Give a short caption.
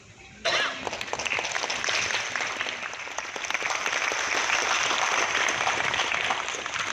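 Audience applauding.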